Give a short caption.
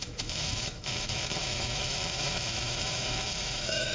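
Wire-feed welder arc crackling steadily as a bead is run on steel.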